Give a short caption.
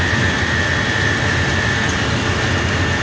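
A truck's engine and tyre noise heard from inside the cab while cruising, a steady low rumble with a constant high whine over it.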